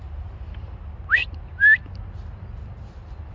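A person whistling two short upward-gliding notes, about half a second apart, calling a dog.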